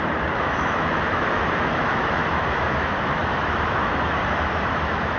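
Steady vehicle noise, an even rush with no single pass-by, horn or engine note standing out.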